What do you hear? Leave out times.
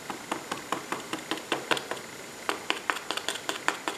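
A spoolie brush loaded with green paint dabbed against sketchbook paper.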